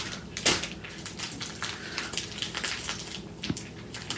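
Small plastic bags of diamond painting drills being handled and set down on the canvas: light crinkling and rustling with many small clicks, one a little louder under a second in.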